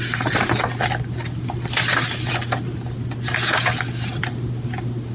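Pages of a hardcover library book with a plastic jacket being turned by hand: several short bursts of paper rustling and plastic crinkling, with a few soft clicks.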